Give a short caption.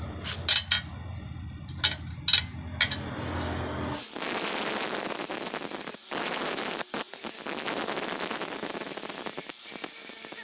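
Bosch angle grinder's disc grinding into a steel rod.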